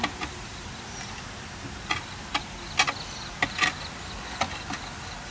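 Flat stone slabs knocking and clacking against rocks as they are set in place: about ten sharp, irregular clicks and knocks.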